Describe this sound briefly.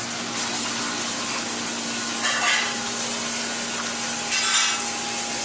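Steady rushing hum of kitchen machinery.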